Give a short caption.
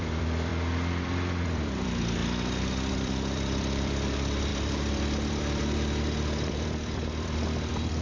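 Suzuki Samurai's four-cylinder engine pulling the vehicle along a snowy road, over a heavy low rumble.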